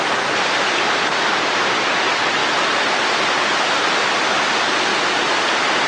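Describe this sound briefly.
Steady rushing of water tumbling down a rocky cascade.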